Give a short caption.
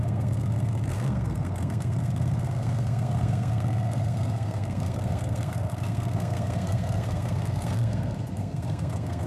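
Chevrolet Monte Carlo SS drag car's engine idling with a loud, steady low note.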